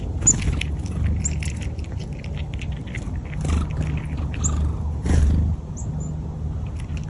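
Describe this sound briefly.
Chipmunk cracking and chewing black sunflower seeds from a hand.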